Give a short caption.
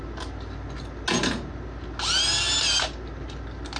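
Power drill-driver running in about eight short bursts.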